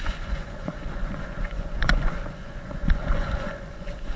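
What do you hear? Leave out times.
Mountain bike riding over a wet, muddy, stony track: steady tyre noise on mud and gravel, with irregular knocks and rattles as it hits bumps.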